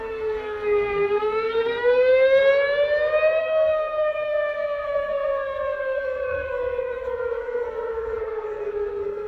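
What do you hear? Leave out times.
Outdoor tornado warning siren wailing.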